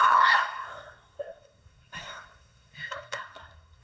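A sharp smack right at the start, followed at once by a woman's short, high shriek, then bits of snickering laughter.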